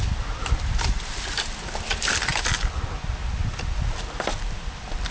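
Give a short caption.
Scrap metal being handled.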